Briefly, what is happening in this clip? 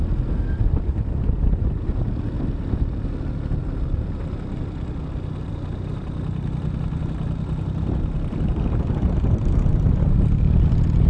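Diesel-engined motorcycle running under way, heard from the rider's seat with wind rushing over the microphone.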